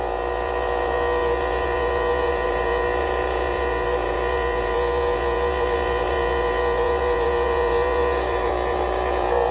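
Dental laboratory vibrator humming steadily as die stone is vibrated into an impression.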